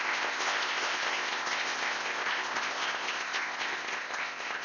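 Audience applauding: a dense, steady round of clapping that tails off near the end.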